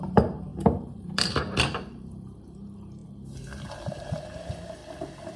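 A few sharp clicks and knocks of glass in the first two seconds, then, from about three and a half seconds in, sparkling mineral water pouring steadily from a glass bottle into a glass jug of fruit ice cubes, fizzing as it fills.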